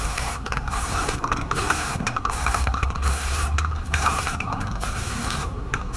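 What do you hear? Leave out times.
Aerosol spray paint can hissing in short, repeated bursts as paint is sprayed onto a car wheel, over a steady low hum.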